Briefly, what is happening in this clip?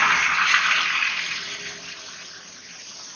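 A motor vehicle passing by.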